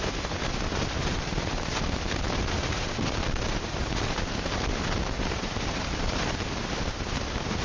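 A loud, dense crackling hiss full of small ticks, like rain pattering, over the running Hunter Low Profile ceiling fan, whose own motor sound doesn't stand out.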